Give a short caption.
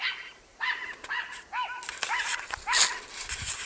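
Small dog barking over and over in short, quick barks, heard faint and distant. It is alarm barking at a black trash bag that the dog takes for an intruder.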